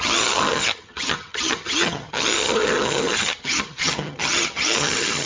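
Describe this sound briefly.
DeWalt cordless drill with a 3/8-inch bit boring holes through a plastic five-gallon bucket.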